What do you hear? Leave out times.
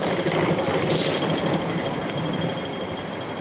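Busy city street noise while walking over a road crossing: passing traffic and the voices of passersby, with a rapid mechanical ticking running through it.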